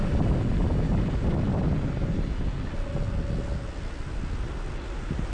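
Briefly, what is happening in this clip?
Wind buffeting the microphone of a helmet-mounted camera on a fast mountain-bike descent, with the steady rumble of the bike's tyres rolling over trail and pavement.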